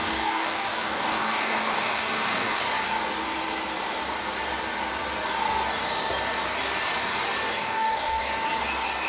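Small handheld hair dryer running steadily, blowing air onto a wet dog's coat after a bath: an even rush of air with a faint motor whine.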